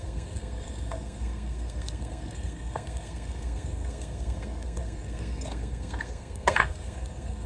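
Wooden spatula stirring and scraping fried rice in a frying pan over a portable camp stove, with light sizzling and scattered soft taps; one louder clack about six and a half seconds in.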